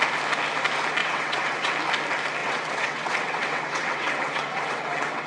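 An audience applauding: dense, steady clapping from many people, easing slightly toward the end.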